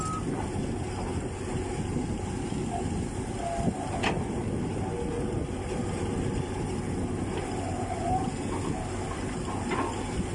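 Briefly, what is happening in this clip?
Diesel engines of a Caterpillar excavator and tracked sideboom pipelayers running steadily.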